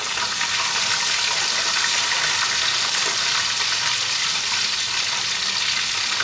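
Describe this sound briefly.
Boiled lamb pieces frying in hot oil in a stainless steel pot.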